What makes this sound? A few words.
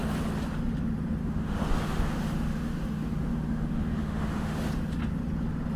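boat engine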